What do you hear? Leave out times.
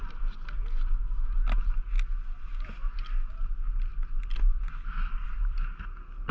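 Snowboard sliding over groomed snow, with wind rumbling on the camera's microphone.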